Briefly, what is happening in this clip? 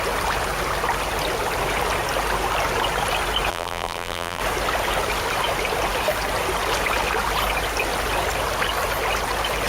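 Shallow river flowing with a steady rush of water.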